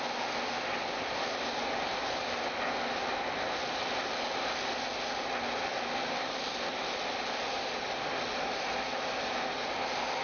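Oxy-fuel cutting torch of a CNC flame-cutting machine burning with a steady hiss, its flame held on one spot to preheat the steel plate to red heat before the cut continues.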